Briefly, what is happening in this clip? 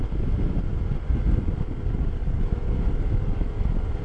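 Wind buffeting the microphone, with road and engine noise, as a Honda PCX125 scooter rides along at speed.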